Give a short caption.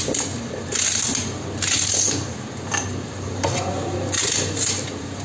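Small kitchen knife cutting and peeling a red onion held in the hand.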